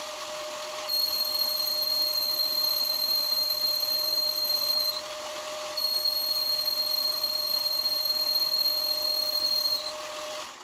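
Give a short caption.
Old metal lathe running while a boring tool cuts inside a bronze bush, making a steady whine.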